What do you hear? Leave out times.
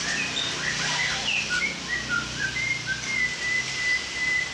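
Small birds chirping and twittering in short rising and falling calls.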